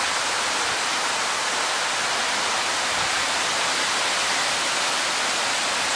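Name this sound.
ambient noise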